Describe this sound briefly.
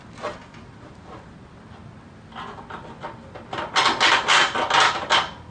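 Metal clinks, knocks and rattles of steel frame parts and bolts being handled as a crossbeam is fitted to a steel hydraulic press frame.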